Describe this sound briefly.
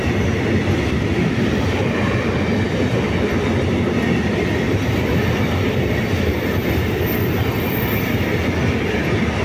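Container wagons of a long intermodal freight train rolling past close by: steady, loud wheel-on-rail noise with a faint high ringing.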